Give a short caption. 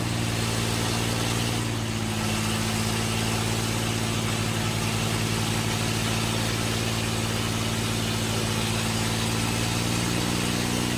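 Diesel tractor engines running hard under load while pulling against each other in a tractor tug-of-war.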